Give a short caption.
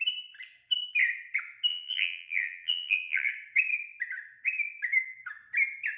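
Female yellow-vented bulbul (trucukan) singing three bouts of rapid, chirping notes with silent pauses between them.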